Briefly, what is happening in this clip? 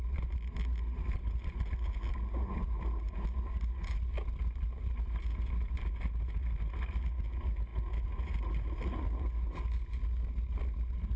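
Wind buffeting an action camera's microphone during a fast mountain-bike ride on a dirt trail: a steady heavy rumble with tyre noise over the dirt and occasional clicks and knocks from bumps.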